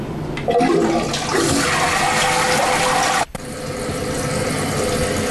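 A toilet fitted with a dual-flush kit being flushed: a clunk about half a second in, then a loud rush of water through the tank and bowl. It breaks off sharply near the middle and a quieter, steady rush of water follows.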